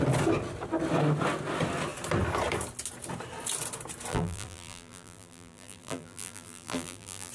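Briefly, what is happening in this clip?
Hand-work on the factory heat-only heater box of a 1970s Dodge Challenger as its retaining bolt is backed off and the box is worked loose from the firewall: irregular knocks, clicks and scrapes.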